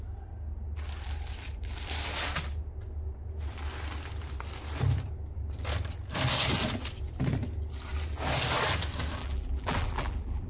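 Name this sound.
paper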